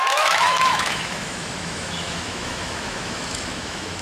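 Theatre audience applauding, with cheers and whistles in the first second, then settling into a steady wash of noise.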